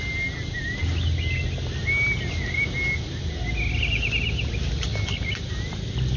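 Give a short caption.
Small birds chirping again and again over a steady low rumble.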